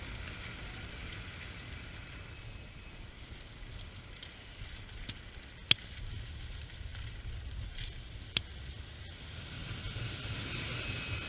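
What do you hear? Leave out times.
Car driving: steady low road and engine rumble with a faint hiss of wind.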